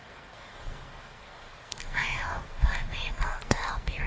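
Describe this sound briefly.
A woman whispering close to the microphone in short, breathy phrases, with a few small clicks between them.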